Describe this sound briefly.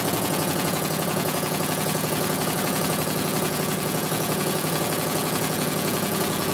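An early single-cylinder outboard rowboat motor running steadily at one speed in a test tank, its propeller churning the water.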